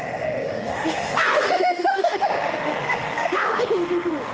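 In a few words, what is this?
dog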